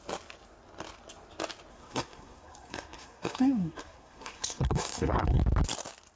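Close-up crunching and chewing of a crisp fried cracker, with sharp crackly bites at irregular intervals and one short falling hum from the eater about three and a half seconds in. About five seconds in comes a loud, muffled rumble lasting about a second, the loudest sound here.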